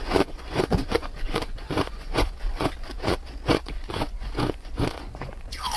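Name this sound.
ice chewing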